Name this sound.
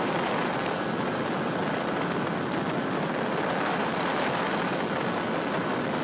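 aircraft engine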